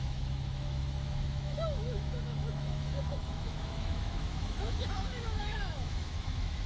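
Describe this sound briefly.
Vehicle engine and road noise heard from inside the cabin while driving: a steady low drone whose pitch steps up and down several times as the engine speed changes. Faint voices can be heard under it.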